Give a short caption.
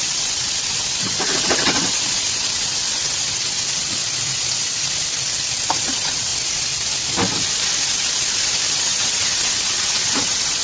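Longganisa sausages frying in hot oil in a pan, sizzling steadily with a few faint pops.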